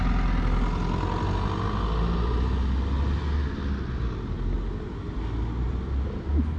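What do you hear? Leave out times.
A passing motor vehicle.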